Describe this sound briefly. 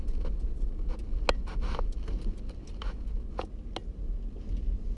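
Car driving over soft beach sand, heard from inside the cabin: a steady low rumble of engine and tyres.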